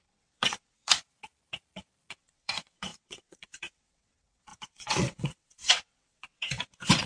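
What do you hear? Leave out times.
Irregular clicks, creaks and knocks from a CD-ROM drive's plastic housing and metal parts as it is handled and worked apart by hand.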